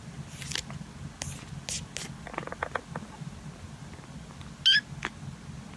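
A brown tabby kitten gives one short, high meow about four and a half seconds in, after a scatter of soft clicks and taps.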